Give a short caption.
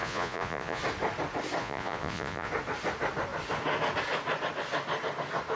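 Steam locomotive working hard as it hauls a train of carriages away.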